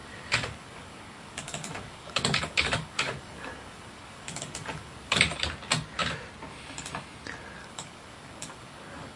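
Typing on a computer keyboard: short bursts of keystrokes with pauses between them.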